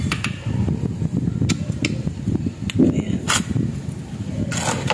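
Socket ratchet clicking in irregular single clicks, with a short run of clicks near the end, as the oil drain bolt is worked loose, over a steady low rumble.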